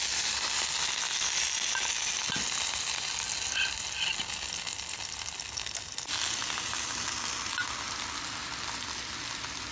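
Ribeye steak sizzling on an indoor electric grill: an even high hiss of frying fat that slowly fades, broken by a few sharp clicks.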